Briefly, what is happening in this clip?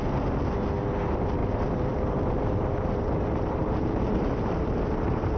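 A car cruising at highway speed: steady road and engine noise, with faint tones that drift slowly in pitch.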